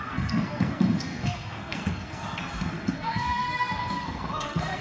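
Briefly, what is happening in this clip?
Youth basketball game in an echoing gym: a basketball bouncing on the hardwood court and short sneaker squeaks. Players and spectators call out throughout.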